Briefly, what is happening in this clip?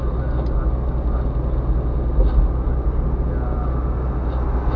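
Steady in-cabin driving noise of a car on the move: a low drone of engine and tyres on a wet road, heard from a dashboard camera inside the car.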